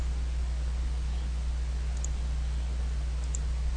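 A computer mouse clicking three times, faint, over a steady low hum.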